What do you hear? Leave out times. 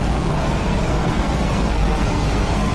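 Steady, loud road and engine noise of a vehicle driving at highway speed through a road tunnel, heard from inside the vehicle.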